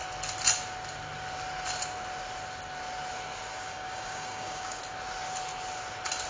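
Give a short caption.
Crumby battery-powered 12,000 RPM mini vacuum running with a steady whine as it is pushed along a table, its brushes rubbing the surface while it sucks up potato chip crumbs.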